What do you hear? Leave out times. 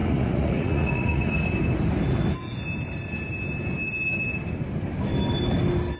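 Freight cars rolling slowly past at close range: a steady rumble of wheels on rail with metal wheels squealing in shifting high tones that come and go throughout.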